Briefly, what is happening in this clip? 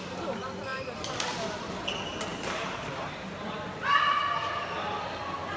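Badminton rally in a gymnasium: rackets hitting the shuttlecock as sharp cracks and shoes squeaking on the court floor, over steady background chatter.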